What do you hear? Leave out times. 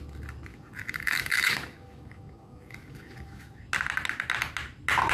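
Plastic toy cutting fruit handled and its hook-and-loop (Velcro) joined halves pulled apart and rubbed, giving repeated rasping rips.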